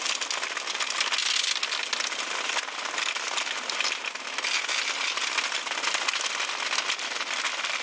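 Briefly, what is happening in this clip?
Several Hexbug Nano vibrating toy bugs buzzing and rattling against a plastic habitat set: a steady, dense crackling rattle made of countless fine ticks.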